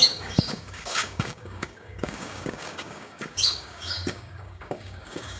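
A few short, faint bird chirps, with scattered light clicks and knocks as a corrugated sheet-metal gate is swung open.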